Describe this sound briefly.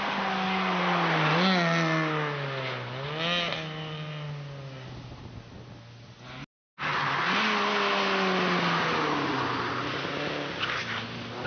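Rally car engines passing at speed on the stage.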